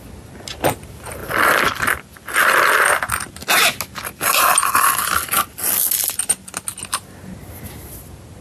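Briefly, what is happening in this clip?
Glossy slime being squeezed and stretched by hand: a quick run of sticky crackles and pops.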